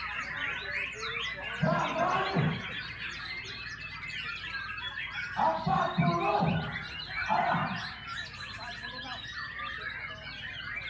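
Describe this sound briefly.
Several white-rumped shamas (murai batu) singing at once from hanging contest cages: a dense, unbroken mix of whistles, trills and chirps. Short bursts of crowd voices break in a few times.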